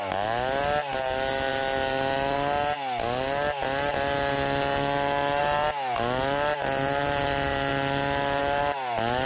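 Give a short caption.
Stihl 070 two-stroke chainsaw ripping lengthwise through a log.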